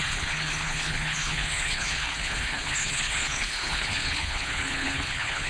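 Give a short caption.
Steady outdoor background noise under a low electrical hum picked up by the microphone, with a higher buzz that cuts in and out: interference the uploader puts down to personal radio phones.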